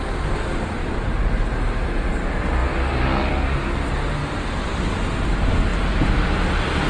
walking in the Street, Pedestrian, Traffic Sound, Motorcycle sound
Binaural recordings
Zoom H4n+ Soundman OKM II